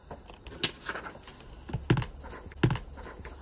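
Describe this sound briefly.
Scattered knocks and clicks of a rubber ink roller (brayer) and a glass printing plate being handled and rolled, with birds chirping now and then in the background.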